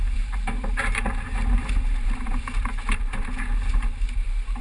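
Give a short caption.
Wind buffeting the microphone over the rush of water along a racing sailboat's hull as it sails fast in strong wind, with scattered knocks and splashes.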